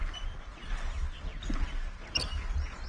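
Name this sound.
footsteps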